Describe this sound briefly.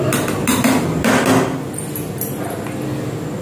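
Steel kitchen utensils clinking and clattering against each other.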